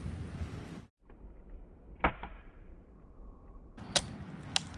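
A machete chopping at a green coconut: one sharp knock a little over one and a half seconds in, then two sharp strikes about half a second apart and a few fainter taps near the end.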